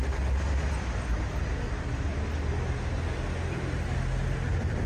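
Town street ambience dominated by the low, steady rumble of road traffic, with a low engine hum between about two and a half and four and a half seconds in.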